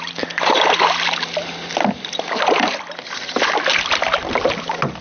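A hooked brook trout thrashing at the surface beside the boat, making a string of irregular splashes.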